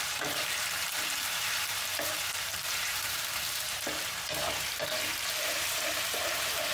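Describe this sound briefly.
Chopped onion, ginger and garlic sizzling steadily in hot oil in a kadhai as they are stirred, with a few sharp clicks.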